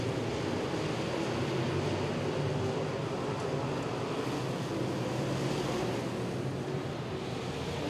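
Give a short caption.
Dirt-track open wheel modified race cars' engines running at speed as the field laps the oval, a steady blended sound with no single car standing out.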